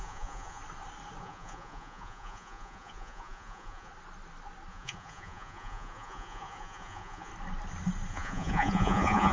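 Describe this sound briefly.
Scuba regulator breathing underwater.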